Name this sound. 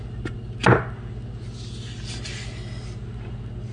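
knock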